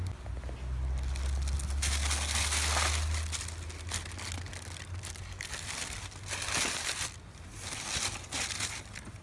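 Tissue paper wrapping in a boot box rustling and crinkling as hands fold it back and handle the boots, in several bursts. A low rumble sits under the first few seconds.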